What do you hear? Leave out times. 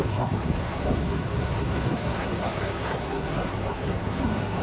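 Wind rumbling on the microphone over the splashing of a large crew paddling a long Khmer racing boat.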